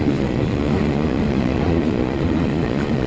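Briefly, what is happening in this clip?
A long freight train of hopper wagons rolling past at speed, its steel wheels running steadily over the rails.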